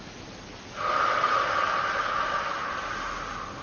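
A woman's long, loud exhale, starting about a second in and lasting about three seconds before fading near the end: Pilates breathing, blowing out on the effort of raising the arms overhead while holding a wide squat.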